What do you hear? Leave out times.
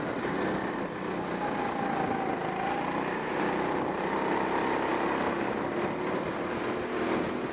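Onboard sound of a racing go-kart at speed. The engine runs continuously, its pitch rising and falling again and again as it accelerates down the straights and eases through the corners.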